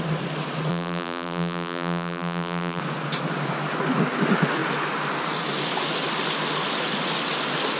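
Shallow rocky stream rushing over stones: a steady hiss of running water that grows fuller about five and a half seconds in. A few light knocks about four and a half seconds in.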